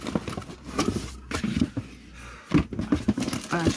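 Light knocks, clicks and rustles of hands rummaging through a cardboard subscription box and its wrapped goodies, a few short, irregular taps. A brief vocal "ah" comes near the end.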